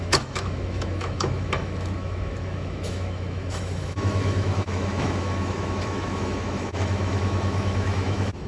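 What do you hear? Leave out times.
Steady hum of laundromat machines while clothes are pushed into a front-loading washer and its stainless-steel door is handled and shut.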